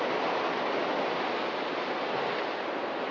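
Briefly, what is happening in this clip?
Ocean surf washing on the shore.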